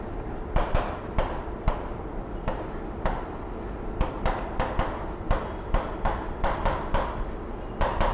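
Marker pen writing on a whiteboard: a faint, irregular run of short squeaks and taps as words are written, starting about half a second in.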